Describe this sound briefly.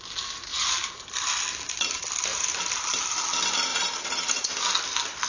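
Homemade green slime being stretched and handled over a ceramic dish.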